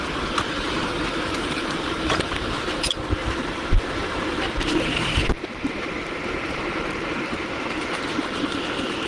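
Prusa Mini 3D printer running: steady fan hum with stepper motors moving the print head. A few light clicks, with a sharp one about five seconds in.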